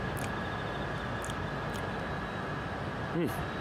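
Steady outdoor background noise with a faint steady high tone under it, then a man's short appreciative "mmm" near the end as he tastes the cigar smoke.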